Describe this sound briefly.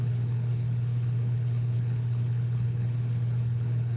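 Cessna 210's six-cylinder piston engine and propeller running steadily in flight, heard from inside the cockpit as an even, low drone.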